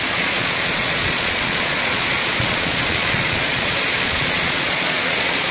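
The 40-metre Makhuntseti waterfall pouring, a steady, even rush of falling water.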